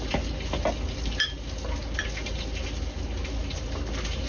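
Forks and a spoon clinking and scraping against a plate and a glass bowl as spaghetti is twirled and served. A few short clicks, one of them a ringing clink about one and a half seconds in, over a steady hiss and low hum.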